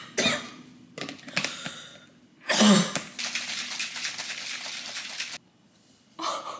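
A woman coughs in several short fits, then a plastic shaker bottle holding pre-workout drink is shaken hard for about two seconds, ending suddenly.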